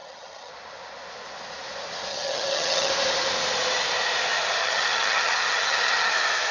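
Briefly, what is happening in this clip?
Passenger train hauled by an electric locomotive passing close by at speed.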